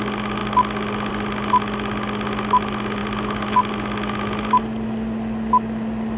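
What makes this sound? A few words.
beeping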